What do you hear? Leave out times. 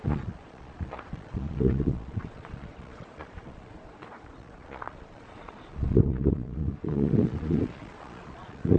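Wind buffeting the microphone in repeated low gusts, over the faint crunch and rustle of footsteps through dry grass and gravel.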